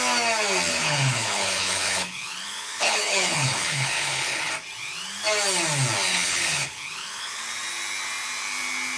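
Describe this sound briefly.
A few light scrapes and taps on a thin metal sheet.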